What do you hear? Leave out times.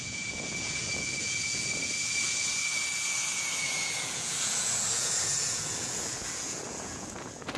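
Boeing 747-400's four General Electric CF6-80C2 turbofans at takeoff thrust on the roll and liftoff.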